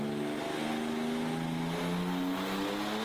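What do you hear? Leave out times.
Twin-turbo BMW G82 M4 inline-six (S58) held at full throttle on a chassis dyno, with a thin whine climbing over the engine note.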